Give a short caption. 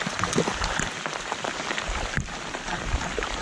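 Steady rain falling on the lake surface, with many sharp clicks of close drops scattered through it.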